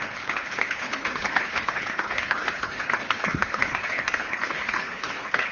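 Audience applauding, many hands clapping at once, with one brief low thump a little past halfway.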